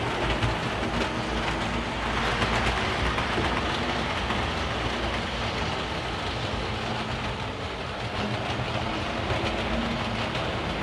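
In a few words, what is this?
model train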